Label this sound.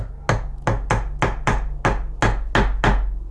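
hand tool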